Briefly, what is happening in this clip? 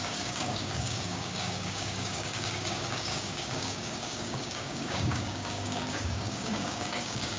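Hot oil sizzling and crackling steadily as potato fries deep-fry in a wok.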